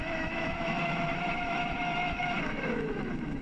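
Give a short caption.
Conway E-Rider electric mountain bike's mid-drive motor whining, its pitch rising as it speeds up and falling as it eases off, several times over.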